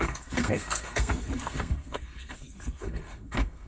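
Metal tools and a saildrive gear-shaft assembly being handled in a bench vise: scattered clicks and knocks, with one sharper knock near the end.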